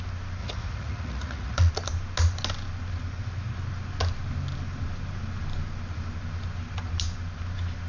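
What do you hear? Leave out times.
Two compact cameras being handled, with scattered sharp clicks and taps as their battery doors are opened and the batteries taken out. A steady low hum runs underneath.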